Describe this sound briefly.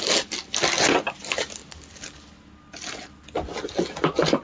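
Packaging crinkling in irregular bursts as items are handled.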